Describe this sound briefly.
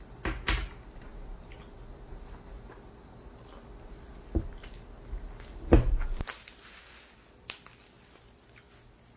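A person chewing a mouthful of seaweed-wrapped rice, with scattered small clicks and soft low thumps.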